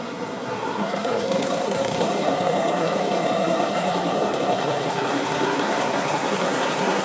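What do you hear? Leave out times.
Combine harvester's diesel engine running steadily as the machine creeps forward.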